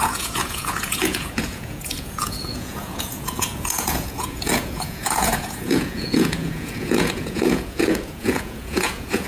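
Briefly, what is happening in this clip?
Thin sheet ice being bitten and chewed.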